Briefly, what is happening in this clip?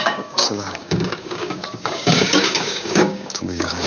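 Metal kitchen utensils clinking and scraping against a cooking pot and plates in scattered separate knocks, some ringing briefly, as food is dished up.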